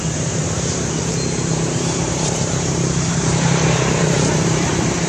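A motor vehicle's engine running steadily: a low, even hum over road-like noise, growing a little louder about three and a half seconds in.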